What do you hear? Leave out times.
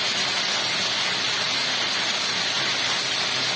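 Electric braiding machine running steadily, its bobbin carriers circling to braid silk cord: a dense, even mechanical whirr.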